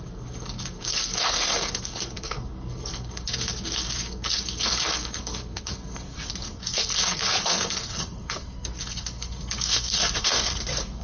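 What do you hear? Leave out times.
Foil trading-card pack wrappers being torn open and crinkled by hand.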